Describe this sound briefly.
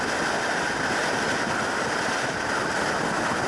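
Steady wind rush over the microphone and road noise from a 2003 Yamaha YZF600R Thundercat sport bike cruising at motorway speed. The engine does not stand out from the wind.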